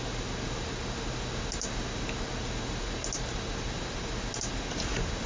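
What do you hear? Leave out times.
Scattered, irregular clicks of computer keys and a mouse being worked, about a dozen, over a steady background hiss.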